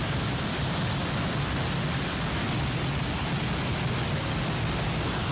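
Waterfall crashing onto rocks at close range: a loud, steady rush of falling water that never lets up.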